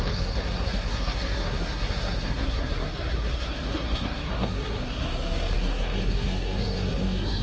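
Heavy earthmoving machinery at work, led by a crawler bulldozer: diesel engines running in a loud, continuous rumble, with a deep steady engine hum that grows firmer about halfway through.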